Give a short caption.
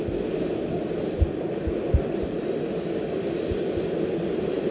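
MBTA Orange Line subway train running with a steady rumble.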